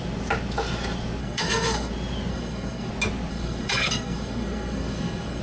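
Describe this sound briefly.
Kitchen utensils and dishes being handled.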